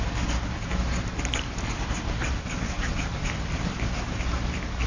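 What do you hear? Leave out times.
Two-week-old French bulldog puppies shuffling and scrabbling on a fabric couch cover: many small scratchy ticks of paws and claws on cloth, over a steady low hum.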